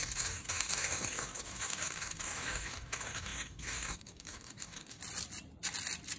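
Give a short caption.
Aluminium foil crinkling and crackling as hands fold it over and press it into a tight packet.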